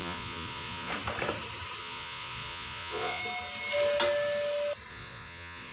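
Chicken and masala frying in oil in a pot, a steady sizzle with a few scrapes of a wooden spoon. About two and a half seconds in, a steady tone sounds for under two seconds, stepping down in pitch once, and the sizzle drops off suddenly about four and a half seconds in.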